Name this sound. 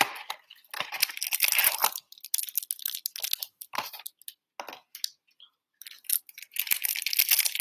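plastic wrapper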